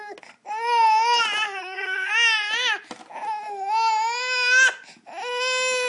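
Infant crying in frustration: four long, wavering cries that rise and fall in pitch, with short breaks for breath between them.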